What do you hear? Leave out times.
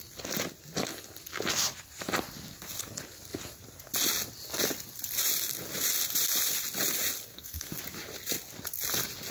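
Footsteps through dry fallen leaves and brush at a walking pace, each step a short rustle.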